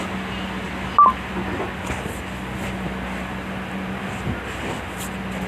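A single sharp click with a brief ringing tone about half a second in, as a stripped jumper wire is pushed into a plastic wall outlet's terminal with pliers; otherwise only a faint steady low hum.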